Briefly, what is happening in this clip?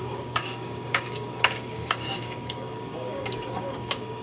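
Spoons and forks clinking and scraping on ceramic plates as people eat.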